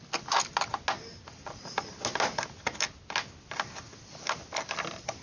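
Small plastic toy pieces clicking and tapping as they are handled and set down, in an irregular run of light clicks.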